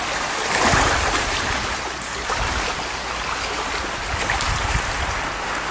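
Steady wind and lake water washing on the shore, with wind rumbling on the microphone and a swell about half a second in.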